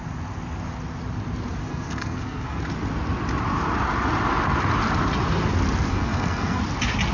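Motorised Lego train, a customised Lego Maersk train with Powered Up motor, running on plastic Lego track: its motor and wheels whir louder as it comes close about halfway through, then ease off, with a few light clicks.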